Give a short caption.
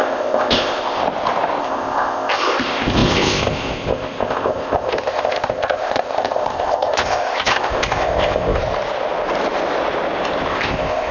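Inline hockey skate wheels rolling over a plastic-tile rink floor, with frequent sharp clacks of sticks and puck.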